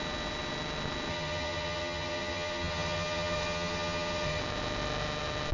Majori, Jurmala, Latvia, train EMF
listening to electric train with Soma "Ether" EMF sensor
Vidzeme, Latvija, 14 August